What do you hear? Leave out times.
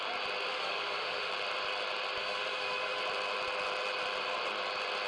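Static hiss from an Eton field radio's speaker tuned to a weak, distant medium-wave AM station, with a faint steady whistle. The station's audio is all but buried under the noise.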